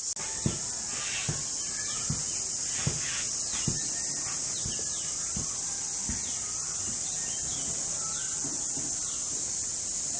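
Steady shrill drone of insects, the 'kirr' sound of a Konkan morning, with birds chirping over it in short, repeated falling calls. Low soft thumps come about once a second through the first part.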